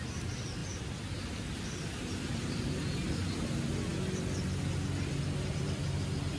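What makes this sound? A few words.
road traffic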